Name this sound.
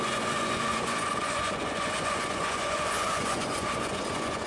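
freight train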